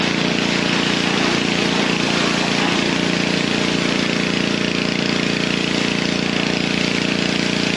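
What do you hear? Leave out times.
Pressure washer running steadily: the even hum of its motor under the loud hiss of the water jet spraying on a car's body and wheel.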